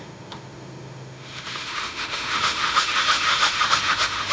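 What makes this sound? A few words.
sieve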